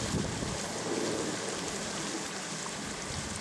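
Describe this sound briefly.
Steady splashing of water pouring from a pool's stainless-steel waterfall spout onto the water surface, with a few brief low rumbles of wind on the microphone.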